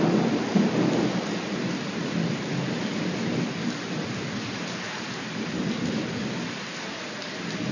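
Thunder rumbling away from a loud clap at the very start, swelling up again twice, over steady rain.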